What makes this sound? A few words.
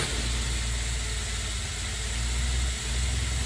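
car engine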